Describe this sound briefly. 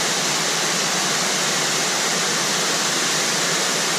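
Water spilling over a small artificial weir waterfall into the pool below, a steady even rushing.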